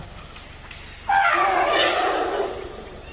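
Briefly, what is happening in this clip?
Asian elephants trumpeting: three loud calls.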